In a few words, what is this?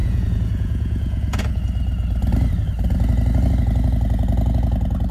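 motorcycle engine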